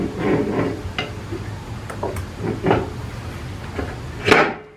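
Metal transmission parts clinking and scraping as the intermediate assembly of a 47RE automatic transmission is lowered down into the case, with one loud clunk near the end.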